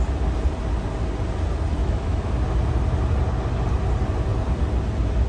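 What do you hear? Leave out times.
Stadler FLIRT diesel multiple unit in motion: a steady low rumble of the train running on the track.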